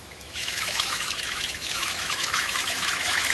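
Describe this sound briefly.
Sugar syrup pouring from a plastic bucket into a plastic hive-top feeder.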